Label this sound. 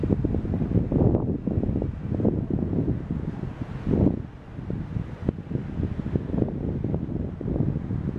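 street traffic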